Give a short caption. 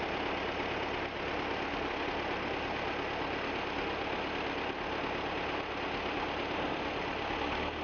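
T-40 tractor's diesel engine running steadily, its low note shifting a few times as the engine speed changes.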